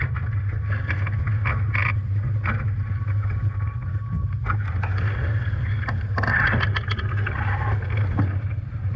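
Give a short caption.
Nacra 17 catamaran under sail, heard on board: a steady low rumble of rushing water and wind.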